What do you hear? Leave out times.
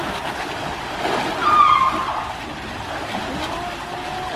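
Pool water sloshing and splashing as Asian elephants bathe and roll in it, under a steady wash of noise.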